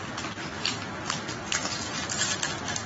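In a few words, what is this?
foil wrapper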